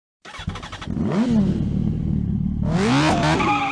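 Motorcycle engine revving: it starts about half a second in, revs up and falls back, runs on steadily, then revs up again near the end.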